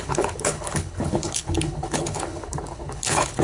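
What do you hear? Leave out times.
Plastic shrink wrap being torn and crinkled off a cardboard trading-card blaster box, mixed with sharp taps and knocks as the box is handled.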